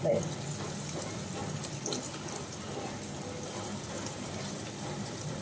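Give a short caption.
Masala-coated eggs shallow-frying in hot oil.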